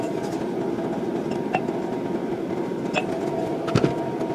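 Light metal clicks and knocks of fuel injection pump parts being handled on a workbench: one about two seconds in, one a little after three seconds, and a quick double knock near the end, over a steady low hum.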